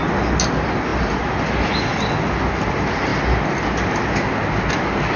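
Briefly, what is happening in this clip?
Steady hiss of rain.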